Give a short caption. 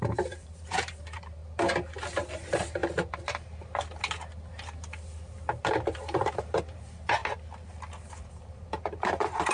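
Handling noise: irregular clicks, taps and light knocks.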